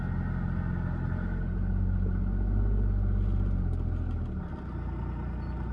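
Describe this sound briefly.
A motor vehicle's engine running, its pitch shifting up and down several times as it speeds up and slows.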